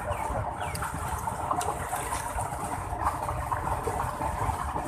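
Irrigation water running along an earthen furrow into a vegetable bed, a steady gentle flow, with a few faint knocks as a hoe works the wet soil.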